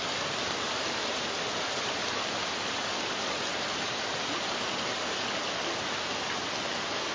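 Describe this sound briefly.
Shallow mountain stream rushing steadily over stones.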